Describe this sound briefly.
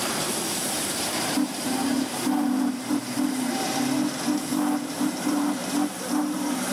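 Steam whistle of 2-8-0 steam locomotive #734 blowing a long, steady chord over hissing steam.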